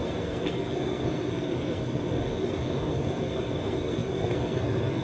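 Steady whirring hiss with a low hum underneath, even throughout, with no distinct clicks or knocks; the pour of oil into the pan makes no sound that stands out.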